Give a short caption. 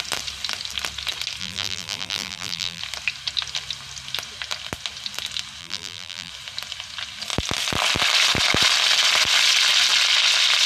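Cooking oil in a clay pot over a wood fire.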